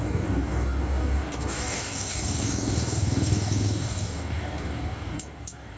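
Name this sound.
grinding machine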